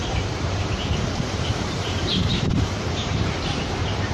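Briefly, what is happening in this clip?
Small birds chirping in short scattered calls over a steady low rumble, with a few soft low thumps.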